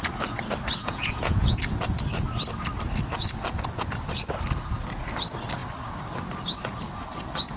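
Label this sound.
bird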